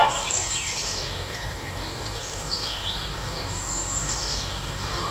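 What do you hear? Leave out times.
Small garden birds chirping and singing on and off.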